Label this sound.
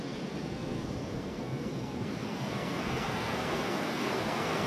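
waterfall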